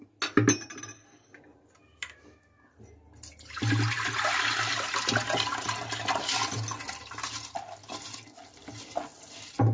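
Soaked basmati rice and its water poured from a bowl into an aluminium pressure cooker: a few knocks about half a second in, then a rush of splashing water for about six seconds.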